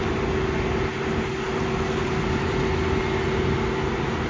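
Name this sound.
travel lift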